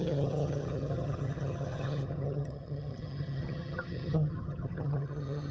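Underwater rush and bubbling of scuba air being released into an orange inflatable marker bag. The hiss runs in two long gushes, the first stopping about two seconds in and the second about four seconds in, with a deep bubbling rumble under both and a short louder burble just after.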